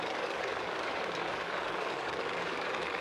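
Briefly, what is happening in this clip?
A round stainless-steel vibrating sifter running with a steady, even noise as it sifts citric acid into a fine, free-flowing powder.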